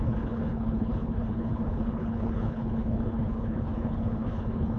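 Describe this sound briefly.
Car engine and road noise heard from inside the car, an even, steady rumble.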